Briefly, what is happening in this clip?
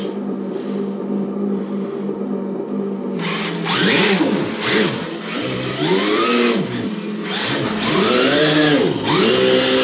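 RC drift car's onboard engine-sound module playing a simulated Nissan RB26 straight-six through its small speaker, revving up and falling back again and again as the throttle is worked.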